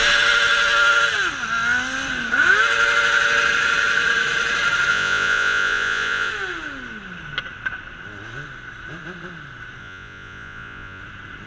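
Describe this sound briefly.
Honda CBR600 sport bike's inline-four engine held at high revs for long stretches, consistent with riding on the rev limiter, with brief drops and climbs in pitch.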